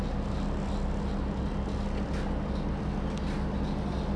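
A ferry's engine running steadily underway: an even, low drone with a constant hum.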